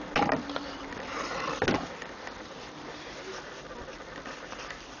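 Sharp handling knocks: a quick double click about half a second in and a single sharp click near two seconds, then only faint background noise.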